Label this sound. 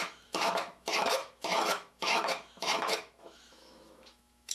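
file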